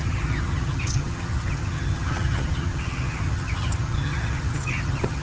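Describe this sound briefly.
Birds calling outdoors in short, scattered calls over a low steady rumble.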